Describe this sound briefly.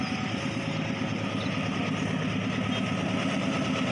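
Argo Parahyangan passenger train passing slowly.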